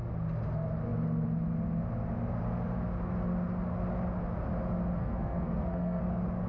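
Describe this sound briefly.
1991 Honda Accord race car's four-cylinder engine heard from inside the cabin.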